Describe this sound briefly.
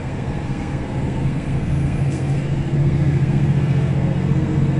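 Mercedes-Benz O530 Citaro Facelift city bus heard from inside on the move, its diesel engine running at low load.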